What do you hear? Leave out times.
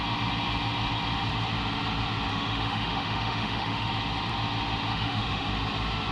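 A tractor engine runs at a steady, constant speed, driving a stationary wheat thresher as the stalks are fed in for threshing. The hum holds even throughout, with a fast regular pulsing.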